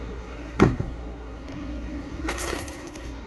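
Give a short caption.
A string of clicks, knocks and clatter from objects being handled, over a low steady rumble.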